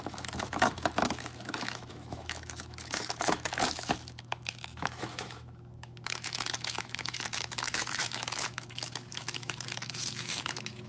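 Foil wrapper of a small toy packet crinkling and crackling as hands squeeze and tear it open, with a short pause about five seconds in.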